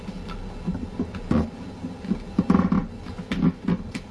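Sheet of paper crinkling and rustling as fingers fold and press a crease flat, with irregular crackles and soft handling bumps.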